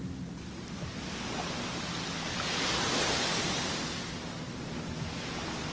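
Small waves washing onto a sandy beach, the surf swelling to its loudest about three seconds in. A faint, steady low hum runs underneath.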